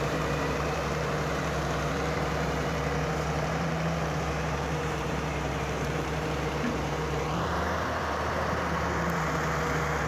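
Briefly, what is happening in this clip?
Heavy diesel engine of a Hitachi wheeled excavator running steadily with a low, even hum.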